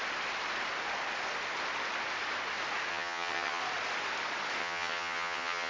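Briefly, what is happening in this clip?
Large theatre audience applauding steadily, a continuous ovation that does not let up.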